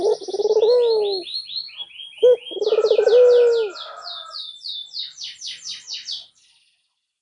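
Albino Barbary dove (puter) cooing twice: each coo is low and rolling and falls in pitch at the end. Another small bird chirps rapidly, about five high chirps a second, and stops about a second before the end.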